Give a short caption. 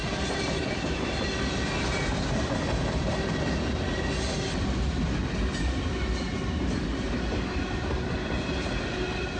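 Diesel freight train approaching, its rumble growing louder.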